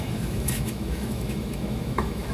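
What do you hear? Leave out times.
Spoon scraping and tapping against the grill plates of an electric sandwich maker as it lifts the edge of a cooking crepioca: several short, light scrapes and clicks.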